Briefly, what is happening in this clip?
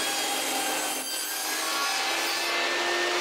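Table saw running with a steady whine as a thin wooden shim is cut on a sled jig, with no riving knife or blade guard fitted.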